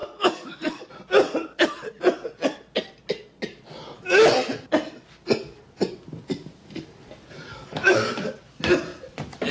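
A man's coughing fit: a long run of rapid, harsh coughs, two or three a second, with a few harder bursts among them. It is a smoker's cough that is getting worse.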